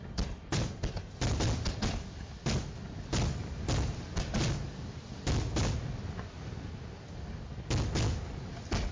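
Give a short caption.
Fireworks display: aerial shells launching and bursting in rapid volleys of loud bangs, with a low rumble lingering between them.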